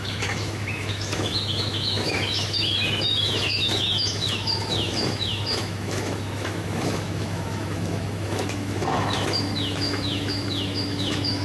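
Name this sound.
bird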